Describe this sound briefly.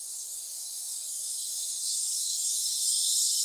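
Steady high-pitched insect chorus.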